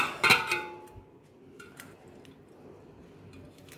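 Hands tearing bread slices into a stainless steel bowl. Two knocks against the bowl with a brief metallic ring in the first second, then faint soft tearing with a few small ticks.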